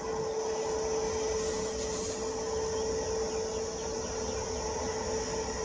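Boeing 777-300ER's GE90 turbofan engines running at takeoff power: a steady, loud rush of jet noise with a constant humming tone and a high whine.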